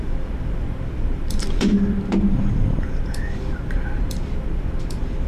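Scattered single clicks of a computer mouse, about half a dozen, the loudest about one and a half seconds in, followed by a short low hum.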